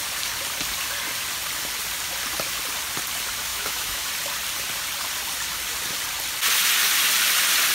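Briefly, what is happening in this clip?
Shallow stream water trickling over rocks, a steady even rush.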